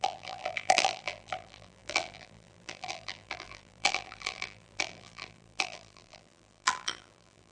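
A spoon knocking and scraping against a blender jug while a thick banana-yogurt mixture is scraped out into a bowl. It makes a string of irregular sharp clinks, one every half second to a second.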